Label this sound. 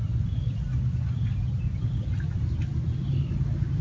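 bird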